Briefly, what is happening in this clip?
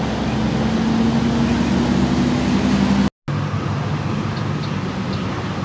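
Steady hum of a motor engine.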